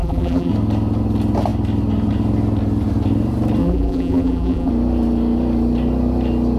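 Vehicle engine running steadily, its pitch stepping up a little about three and a half seconds in and then holding.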